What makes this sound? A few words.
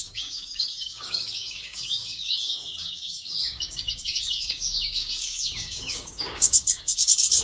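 goldfinch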